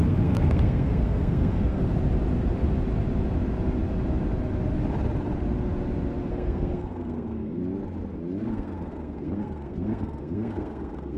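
The tuned 2022 Ski-Doo Mach Z's 900 ACE Turbo R three-cylinder turbocharged four-stroke running hard just after a full-throttle run, its sound slowly easing. From about halfway through, the engine note rises and falls in short repeated swells, about once a second.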